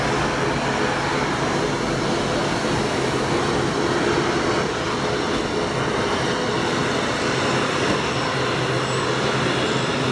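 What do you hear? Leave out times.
ATR 72-500's twin turboprop engines at takeoff power, six-bladed propellers, giving a loud steady drone with a low propeller hum.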